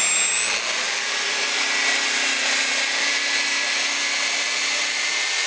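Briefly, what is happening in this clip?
Electric angle grinder with a wool buffing pad spinning up.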